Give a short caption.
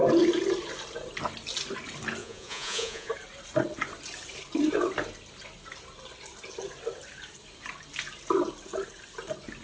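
Tap water running into a sink, with uneven splashes as a soapy face is rinsed by hand.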